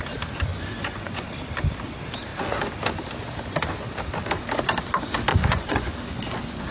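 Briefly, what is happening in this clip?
Scattered clicks and knocks of a car door sill plate and its trim being handled and slid into position.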